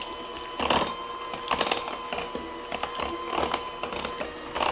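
Electric hand mixer running steadily with a whining motor, its beaters whipping heavy cream into a cream cheese mixture in a glass bowl, with a few brief clatters along the way.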